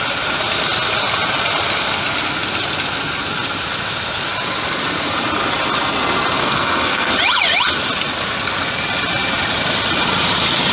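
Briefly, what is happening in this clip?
A procession of cruiser and touring motorcycles riding past one after another, their engines running steadily.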